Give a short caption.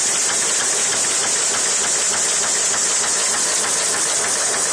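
Sheet-fed printing press running steadily.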